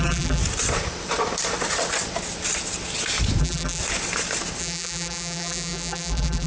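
Paper instruction leaflets rustling and crinkling as they are folded and unfolded by hand, with three soft low thumps from handling: about half a second in, near the middle and near the end.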